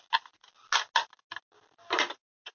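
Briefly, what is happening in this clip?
Hard plastic toy fruit pieces being handled and knocked together: scattered sharp clicks and clacks.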